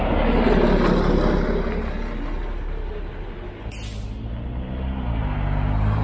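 Large diesel vehicle, such as a bus or truck, running in street traffic, with a short sharp air-brake hiss about three and a half seconds in; its engine note then grows louder and rises as it pulls away.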